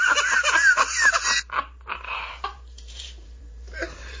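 A man laughing heartily in rapid, rhythmic ha-ha pulses for about two seconds, trailing off into quieter breathy chuckles.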